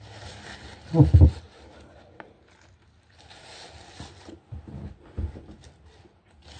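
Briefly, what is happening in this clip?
Aluminium foil taco wrapper crinkling and rustling as it is handled, with scattered small clicks.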